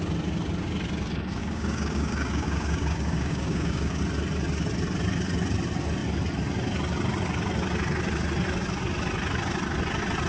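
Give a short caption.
Diesel locomotive engine running steadily as it hauls a passenger train out of the station, with the coaches rolling past.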